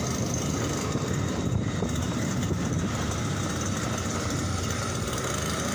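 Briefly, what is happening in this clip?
Small 52 cc two-stroke brush-cutter engine on a homemade motorized bicycle, running steadily as the bike is ridden.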